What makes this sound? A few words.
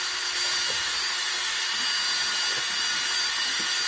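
drill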